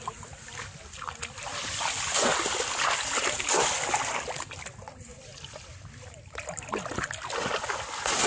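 Splashing and sloshing of feet wading through shallow water in a flooded rice paddy, in uneven bursts with a louder splash near the end.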